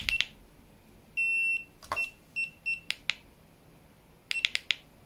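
Ninebot scooter dashboard buzzer beeping: one longer beep about a second in, then three short beeps, mixed with the small plastic clicks of the dashboard power button being pressed. The scooter has just powered up on a newly fitted replacement controller.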